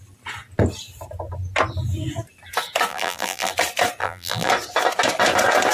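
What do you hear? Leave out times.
Scrubbing and scraping on a mini split outdoor control board as rust is cleaned off its pins with petrol. The rubbing comes in irregular bursts, with a few sharp clicks between them.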